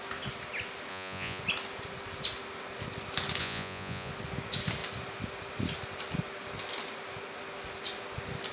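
A quail fluttering and scuffling as it is handled and released, its wings rustling against cloth in short scattered bursts, the loudest about three and a half seconds in. A steady low hum runs underneath.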